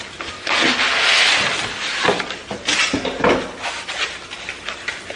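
Hands unpacking a cardboard box: foam sheets and packaging rustling and scraping, with several sharp knocks and taps as the box and its contents are handled.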